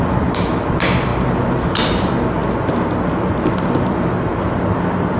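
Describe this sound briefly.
Sharp clicks and crackles from hands opening and handling a new phone's cardboard box and its wrapping, about six in all and spread out.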